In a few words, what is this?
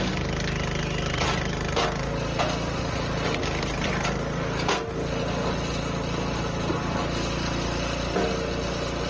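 log splitter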